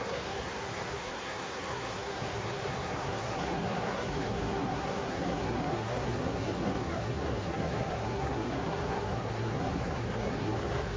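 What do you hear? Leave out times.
Water rushing steadily over a concrete river weir.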